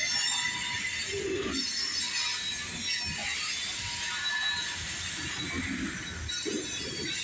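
Canadian National freight train cars rolling past with a steady rumble. Scattered short, high-pitched wheel squeals ride over it.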